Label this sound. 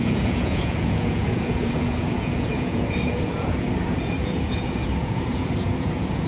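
ambient noise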